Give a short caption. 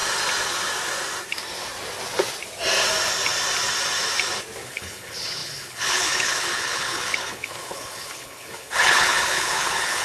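Person blowing an Intex air bed up by mouth.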